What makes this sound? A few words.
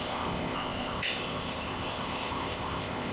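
background noise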